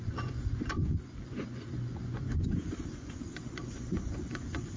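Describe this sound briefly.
Small metal clicks and knocks, spread unevenly, as a 10 mm wrench loosens the carburetor bowl nut on a small Honda engine and fingers turn the nut out over a rag, with a low steady background hum.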